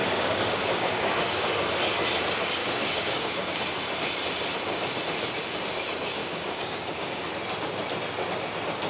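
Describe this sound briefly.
Diesel train running on rails.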